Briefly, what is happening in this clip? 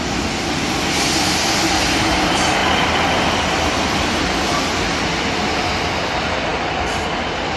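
A Class 153 diesel railcar pulling into a station platform.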